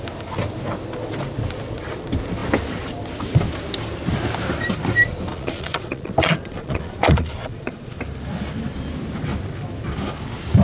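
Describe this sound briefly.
Steady exhibition-hall background noise with scattered clicks and knocks.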